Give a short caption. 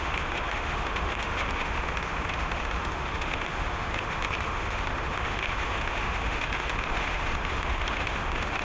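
Steam train approaching in the distance: a faint, steady low rumble with a light hiss.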